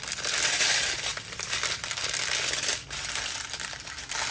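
Plastic packaging of a diamond painting kit crinkling as it is handled, loudest from about half a second to one and a half seconds in.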